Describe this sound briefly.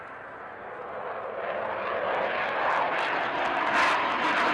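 HAL Tejas fighter's single GE F404 turbofan.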